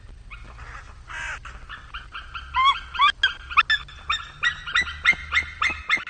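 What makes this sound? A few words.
eagle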